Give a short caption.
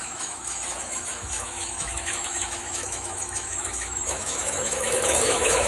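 Bathtub water churning and splashing from the running propellers of a scale Wet Nellie model submarine.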